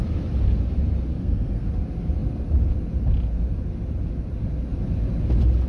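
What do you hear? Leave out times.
Car driving along a city street: a steady low rumble of road and engine noise.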